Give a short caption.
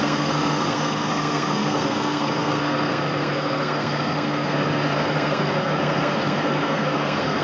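Wheat flour (atta) mill plant running: electric motors, belt drives and grinding mills make a loud, steady mechanical din with a constant low hum.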